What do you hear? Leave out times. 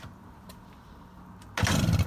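Honda Express NC50 moped's 49cc two-stroke engine being pedal-started without catching.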